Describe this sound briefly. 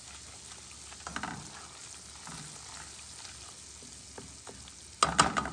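Butter sizzling in a stainless steel saucepan as flour is stirred in with a spoon to make a roux, with a steady hiss under clusters of scraping and knocking of the spoon against the pan.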